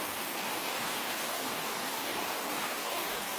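Creek water rushing over rocks in shallow rapids: a steady, even rush.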